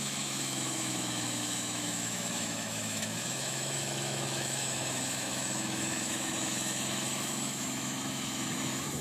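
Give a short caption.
International Harvester 1066 tractor's diesel engine running hard under full load while pulling a weight-transfer sled.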